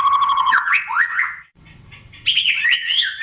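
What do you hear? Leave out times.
White-rumped shama (murai batu) singing loud, varied whistled phrases.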